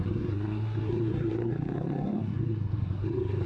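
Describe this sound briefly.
Suzuki GSX-R150's single-cylinder engine running through a WRX GP5K1 aftermarket full-system exhaust.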